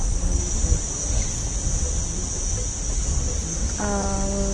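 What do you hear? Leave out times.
Steady high-pitched drone of cicadas in the trees, with a low wind rumble on the microphone.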